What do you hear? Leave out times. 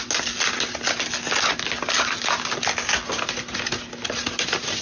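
Wrapping crinkling in quick, irregular crackles as a small advent-calendar package holding a skein of embroidery floss is unwrapped by hand.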